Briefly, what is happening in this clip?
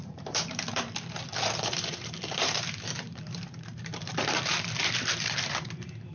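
Clear plastic wrapping crinkling and rustling in repeated spells as a trading-card hanger box is opened and its wrapped stack of cards is pulled free.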